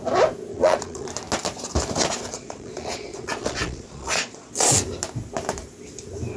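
A latex balloon being handled and drawn on with a marker: faint rubbery squeaks and rubs with scattered small clicks, and a louder handling sound about four and a half seconds in.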